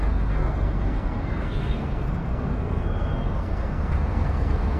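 Steady low rumble of road traffic and vehicle engines.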